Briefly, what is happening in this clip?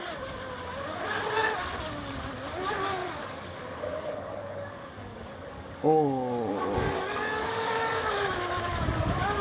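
RC boat's Leopard 4074 2200KV brushless motor on a 4S LiPo, driving the prop through a flex shaft, whining under load. Its pitch rises and falls with the throttle as the boat speeds up, slows and turns, over a steady hiss.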